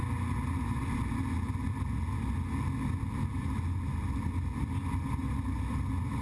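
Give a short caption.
King Air 100's twin turboprop engines and propellers running through the landing roll.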